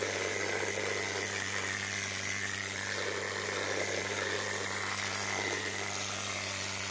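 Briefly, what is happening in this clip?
Kobe air needle scaler running steadily, its needles hammering rust and scale off the rusted steel underbody of a Jeep Cherokee.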